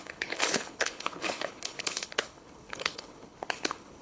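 Ration food packaging crinkling as it is handled: a dense run of crackles at first, thinning to scattered ticks with quiet gaps near the end.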